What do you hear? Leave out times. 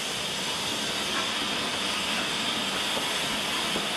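BR Standard Class 4 tank locomotive 80146 and its coaches running slowly alongside the platform: a steady rumble of wheels with clicks over the rail joints and brief squeals, plus a hiss of steam.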